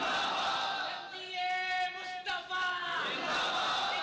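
A crowd of listeners shouting together loudly in a religious gathering, broken for about a second in the middle by one long held note sung by a man.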